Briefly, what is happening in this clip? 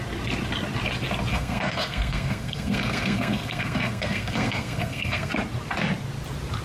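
A person chewing a breaded fried mozzarella stick close to the microphone: irregular wet crunches and mouth clicks.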